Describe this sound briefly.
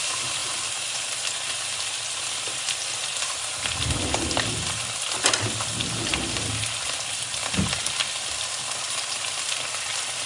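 Ribeye steaks frying on a bed of onions in an oiled pan: a steady sizzle with scattered small crackles.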